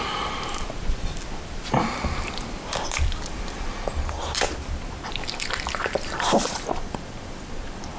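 A dog chewing and biting food: a string of irregular chomps and clicks.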